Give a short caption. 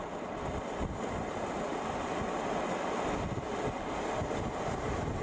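Continuous rumble of longboard wheels rolling fast over asphalt, a rough steady noise with occasional clacks from the road surface, mixed with wind noise.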